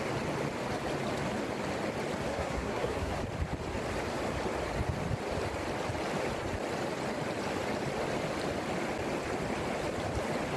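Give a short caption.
River water rushing over rocks in small rapids: a steady, loud rushing noise.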